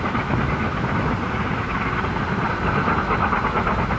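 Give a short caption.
Two QJ-class 2-10-2 steam locomotives double-heading a freight train, heard from a distance working upgrade. A steady rush of exhaust grows gradually louder as the train comes nearer.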